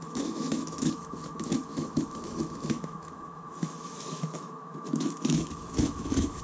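Box cutter slicing and scraping along the packing tape of a cardboard shipping box in many short strokes, with knocks and rustles of the cardboard as the box is turned around.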